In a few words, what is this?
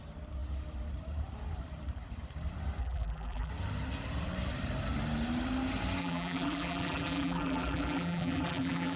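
car engine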